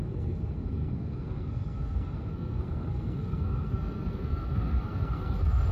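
An electric train approaching from down the line, heard as a low rumble that grows louder over the last two seconds, with a faint thin whine coming in about one and a half seconds in.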